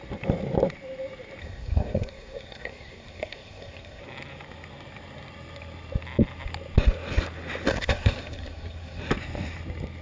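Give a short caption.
Muffled underwater knocking and clicking heard through a GoPro HD Hero 2's waterproof housing hung off a dock.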